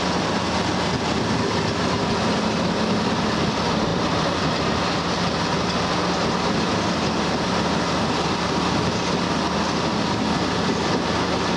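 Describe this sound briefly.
Steady rolling noise of a passenger railroad car moving along the track, heard from aboard the train, with no distinct rail clicks.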